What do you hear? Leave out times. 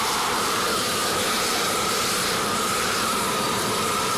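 A gas burner roaring at the wood-fired tub of melting lead, a low rumble with a tone sliding down.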